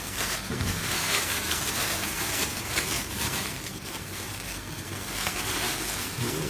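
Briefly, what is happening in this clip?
Packaging rustling and scraping, a run of irregular crackles and rubs, as a heavy statue base is worked out of its two-layer foam packing.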